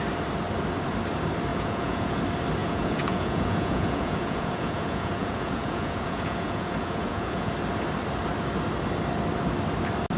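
A 2TE116 diesel locomotive's 16-cylinder diesel engine running close by: a steady, even din with a constant tone running through it.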